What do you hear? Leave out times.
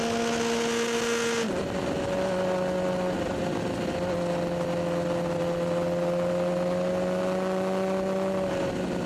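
Suzuki GSX-R 1000 inline-four engine running at a steady cruise, heard from the bike itself with wind noise over the microphone.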